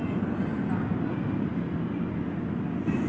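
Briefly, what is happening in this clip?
Steady low background rumble with no speech, fairly quiet and unchanging throughout.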